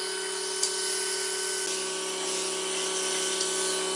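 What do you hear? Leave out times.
Power sanding of a wooden handrail blank.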